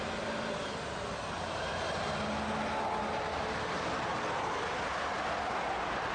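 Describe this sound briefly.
A convoy of tow trucks driving past one after another, engine and tyre noise swelling and fading as each vehicle goes by. Horns toot among them.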